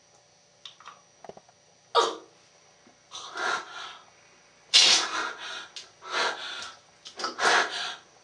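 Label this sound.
breathing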